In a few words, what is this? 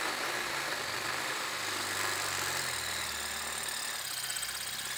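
cordless drill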